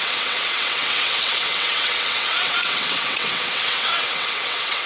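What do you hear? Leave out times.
Fire engine running steadily at the scene, a constant hiss with a steady whine, as it pumps water to the hoses.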